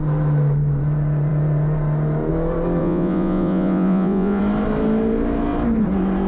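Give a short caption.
Citroën Saxo VTS S1600 rally car's four-cylinder engine heard from inside the cabin, revving hard.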